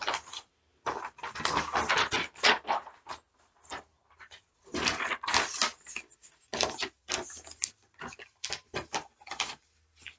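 Sheets of paper rustling and flapping as they are handled and shuffled, in irregular bursts with short pauses between.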